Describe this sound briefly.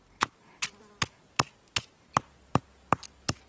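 Stone pestle pounding garlic and red chilies in a stone mortar.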